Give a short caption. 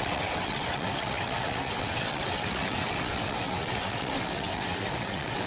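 WDM3A ALCO locomotive's 16-cylinder diesel chugging as it hauls a long passenger train past, with the coaches' wheels clattering over the rails.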